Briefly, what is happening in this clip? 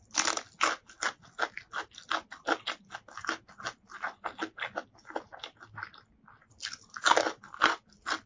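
Close-miked mouth sounds of eating.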